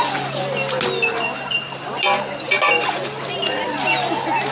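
Dogs whining and whimpering with high, wavering cries over a steady low hum. A sharp click comes about a second in, and two more sharp knocks follow a little after two seconds and just before three.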